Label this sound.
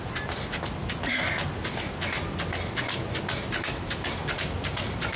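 footsteps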